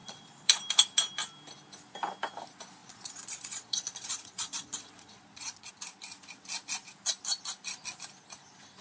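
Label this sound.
sand casting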